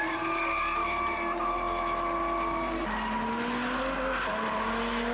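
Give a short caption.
BMW drift cars sliding through corners, engines held at high revs that rise and fall with the throttle, over tyre squeal and skidding.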